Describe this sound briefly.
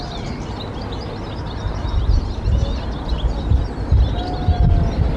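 Small garden birds chirping and twittering throughout, many short high calls.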